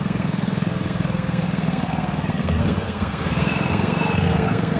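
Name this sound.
motorcycle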